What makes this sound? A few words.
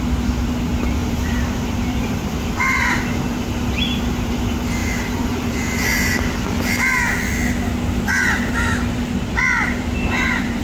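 bird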